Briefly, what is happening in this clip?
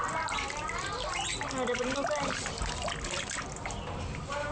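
Water from a garden hose being fed into the tin-can boiler tube of a homemade pop-pop (otok-otok) boat and spilling out, trickling and dripping into a pond.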